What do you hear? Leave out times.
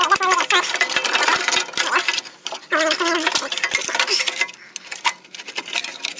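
Wires and push-on connectors being handled and fitted onto a furnace control board.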